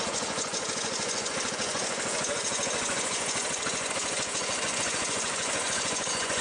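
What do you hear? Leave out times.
Subaru-engined racing kart's engine idling close up, a fast, steady pulsing.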